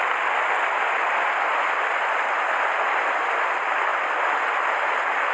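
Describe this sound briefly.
Shallow mountain stream running over boulders and small cascades: a steady, even rush of water.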